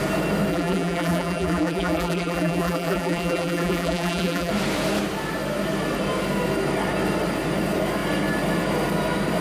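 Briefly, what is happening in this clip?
Laser engraving machine running while it marks a logo into a camera housing: a loud, steady hum with several held tones over a hiss.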